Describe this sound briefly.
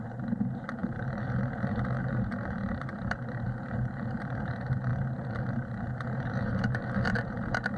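Bicycle riding through snow: a steady low rumble from tyres and wind on the mic, with frequent clicks and rattles from the bike over bumps.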